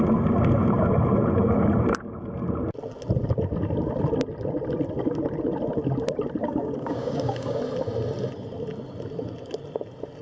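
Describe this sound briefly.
Underwater ambience.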